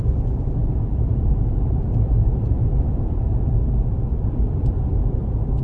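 Steady low rumble of road and drivetrain noise heard inside the cabin of a Mercedes-Benz E-Class driving along a road.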